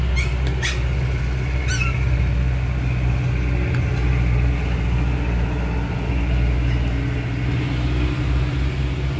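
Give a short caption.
A steady low engine rumble runs throughout.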